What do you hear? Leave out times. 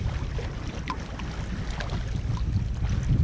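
Small lake waves lapping and trickling over pebbles right at the microphone.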